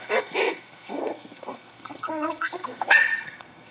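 Young puppies yipping and barking in a rapid string of short, high calls, with a wavering call about two seconds in and a higher, longer yelp about three seconds in.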